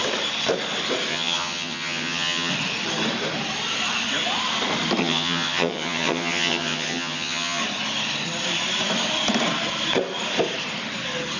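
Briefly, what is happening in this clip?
Two radio-controlled monster trucks racing on a concrete floor: their electric motors and gears whine steadily from a sudden start, over the rolling of their tires. A few sharp knocks come as they bounce and land over the ramps.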